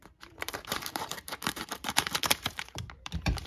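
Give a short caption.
Foil Lego minifigure blind bag crinkling and tearing as it is pulled open and handled.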